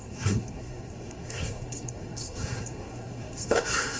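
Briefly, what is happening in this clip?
Kitchen knife cutting and trimming raw chicken breast on a wooden cutting board: scattered soft wet squishes of the meat and sharp taps of the blade on the board.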